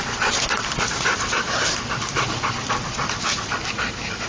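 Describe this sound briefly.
Rottweiler puppies panting close to the microphone.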